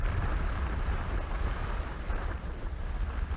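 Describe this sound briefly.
Wind buffeting a GoPro Hero 5 Session's microphone while skiing fast downhill, with the hiss of skis running over groomed snow. The hiss dips briefly several times.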